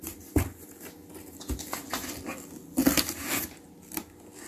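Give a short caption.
Cat pawing and nudging at a cardboard box: scattered knocks and cardboard scraping and rustling.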